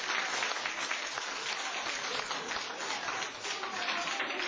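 Audience clapping, a dense patter of many hands, with voices mixed in.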